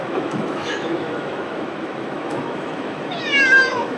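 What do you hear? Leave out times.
Domestic cat meowing in protest from its pet carrier in a moving car.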